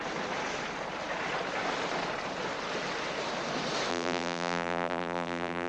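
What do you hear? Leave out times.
Heavy earth-moving machinery at work.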